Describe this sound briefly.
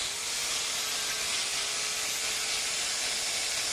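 Electric angle grinder with an abrasive disc sanding the steel muffler of a Yamaha Mio Sporty exhaust pipe. The steady grinding hiss runs throughout, and the motor's whine wavers up and down in pitch.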